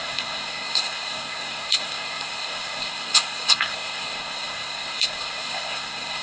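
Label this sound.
scissors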